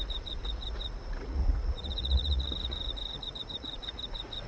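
Insect chirping in fast, even trains of short high-pitched pulses, about eight a second, with a pause about a second in. A low rumble runs underneath and swells briefly about two seconds in.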